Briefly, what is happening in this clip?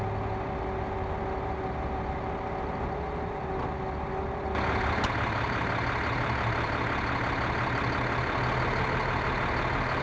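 Caterpillar 3126 diesel engine of a crane truck idling steadily.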